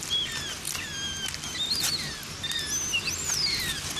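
Birds calling with short high whistled chirps, several a second, some falling and some rising in pitch, over a steady hiss, with scattered sharp clicks.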